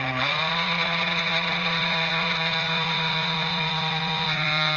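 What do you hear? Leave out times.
Electric motor and propeller of a Multiplex Xeno RC flying wing, heard from a camera mounted on the plane.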